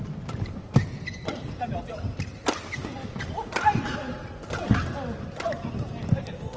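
Badminton doubles rally: rackets strike the shuttlecock in quick exchanges, about two hits a second, while court shoes squeak on the mat. The hits stop shortly before the end as the point finishes.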